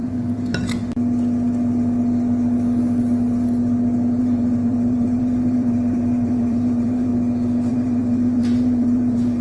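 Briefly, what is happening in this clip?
A steady hum at one fixed low pitch, unchanging throughout, with a faint click or two.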